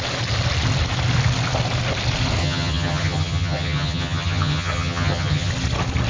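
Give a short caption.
Commercial kitchen at work.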